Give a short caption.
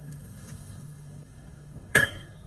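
Kitchen sounds of cooking instant noodles in a saucepan on a gas hob.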